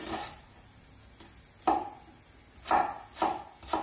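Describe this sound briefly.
Knife slicing an onion on a wooden cutting board.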